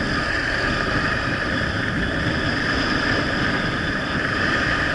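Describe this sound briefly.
Wind rushing over a Sony HDR-AS15 action camera during a fast downhill ski run: a steady roar with a few held whistling tones.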